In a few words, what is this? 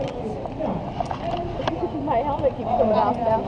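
voices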